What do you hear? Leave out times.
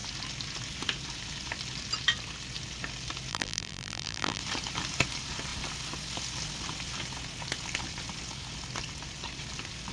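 Frying in an aluminium pan: small pieces of fat sizzle.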